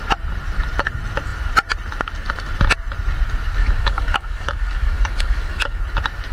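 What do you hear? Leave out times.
Rain and wind noise on a handheld camera's microphone: a steady low rumble with many scattered sharp clicks.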